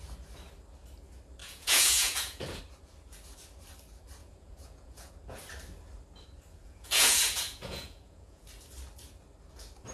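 Paintbrush bristles dragging over stretched canvas in short strokes. Two louder scratchy swishes come about two seconds in and about seven seconds in, with fainter brushing between, over a low steady hum.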